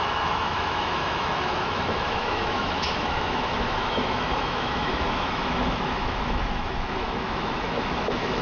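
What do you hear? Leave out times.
Amtrak passenger train of Amfleet and Siemens Venture cars rolling past at speed: a steady rumble of wheels on rail.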